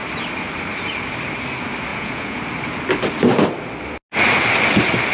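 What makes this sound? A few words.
background noise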